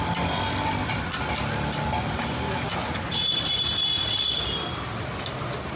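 Metal spatula scraping and tapping on a flat griddle as uttapams are turned and flipped, over a steady rumble of street traffic. A high-pitched tone sounds for about a second and a half around the middle.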